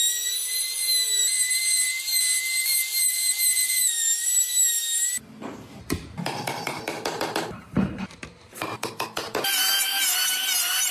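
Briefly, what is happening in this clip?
A run of woodworking tool sounds cut one after another: quick repeated strikes of a chisel into the wood.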